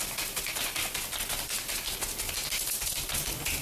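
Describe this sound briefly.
A piece of sponge loaded with acrylic paint dabbed quickly and repeatedly onto paper on a table.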